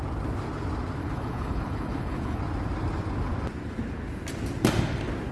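Steady low rumble of city street traffic. A single sharp knock about four and a half seconds in.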